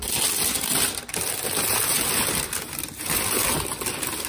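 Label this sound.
tissue paper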